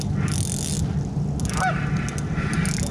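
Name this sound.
animal call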